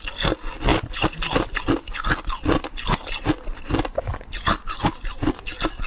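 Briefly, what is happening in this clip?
Thin, hollow cubes of clear ice being bitten, chewed and snapped apart.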